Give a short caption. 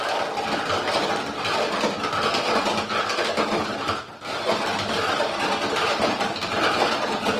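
Hand-cranked metal meat grinder turned steadily, its worm grinding menengiç (terebinth) coffee paste and pushing it out through the plate with a continuous metal grinding and rattling.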